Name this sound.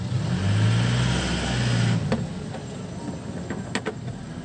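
vehicle engine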